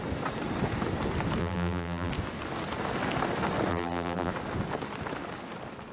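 Car tyres rolling over a dirt and gravel road: a steady rumble of road noise with many small crackles from stones under the tyres, easing down near the end.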